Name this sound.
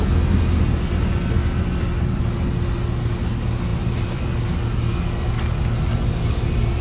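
hose spray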